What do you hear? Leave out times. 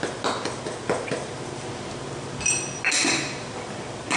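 Tomato sauce cooking in a stainless steel sauté pan.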